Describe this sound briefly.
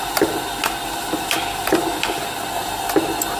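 Panasonic electric dry iron being worked over cloth on a wooden table: irregular sharp clicks and taps as it is set down, shifted and knocked.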